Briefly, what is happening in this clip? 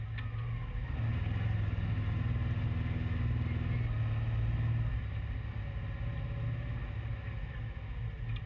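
Dune buggy's 1835 cc air-cooled VW flat-four engine running under throttle, its revs rising and falling as the car drives over the dunes.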